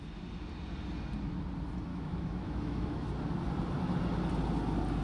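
Diesel engine of a Scania L94UB single-deck bus, a nine-litre five-cylinder, running as the bus approaches, growing steadily louder as it draws close.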